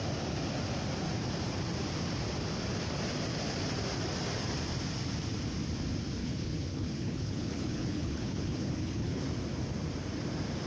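Rough storm surf breaking and washing up a sandy beach: a steady rush of crashing waves, with wind buffeting the microphone.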